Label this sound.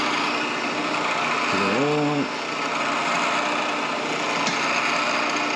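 milling machine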